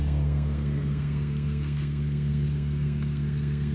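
An engine running steadily at a constant speed: a low, even hum that doesn't rise or fall.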